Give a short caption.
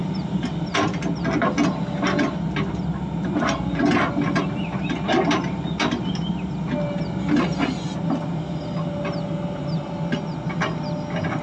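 XCMG excavator with a log grapple loading rubberwood logs.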